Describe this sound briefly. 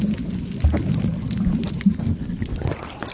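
Muffled underwater water noise on a camera held below the surface: low, irregular sloshing and rumbling with scattered clicks.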